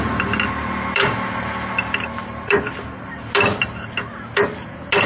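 Steel rebar rod knocking against the inside of a truck wheel hub, about seven sharp metallic clinks, roughly one a second at uneven intervals.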